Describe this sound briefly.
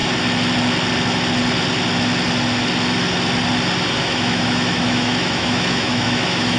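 Supercharged nitromethane-burning V8 of a top fuel dragster running steadily at idle. It is loud and unbroken.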